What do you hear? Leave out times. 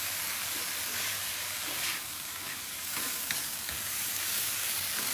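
Shaved ribeye with peppers and onions sizzling steadily on a ceramic-coated flat-top griddle.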